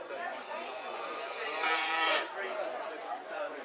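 A cow mooing once, a short call of about half a second around two seconds in, over background chatter of people.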